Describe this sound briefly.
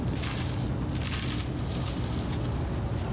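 Wirtgen W 250i road planer running under load as it mills off the asphalt, its engine a steady loud drone. Over it come irregular rushes and rattles of asphalt planings pouring off the conveyor into a steel tipper lorry body.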